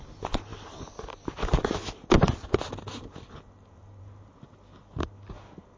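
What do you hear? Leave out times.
Handling noise from a handheld recording device being moved about.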